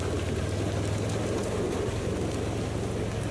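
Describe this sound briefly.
A small engine idling steadily.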